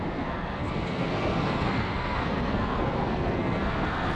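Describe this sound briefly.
Airflow buffeting a camera microphone held out on a selfie stick in paraglider flight: a steady, loud rush of wind noise, with a few faint whistling tones gliding up and down in pitch.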